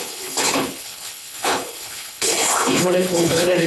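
Food sizzling in a pan while a spatula stirs and scrapes it, with several sharp scrapes and knocks and a louder clatter about two and a half seconds in.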